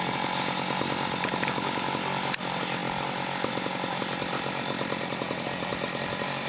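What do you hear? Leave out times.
Small engine of a ride-on model gasoline locomotive running steadily.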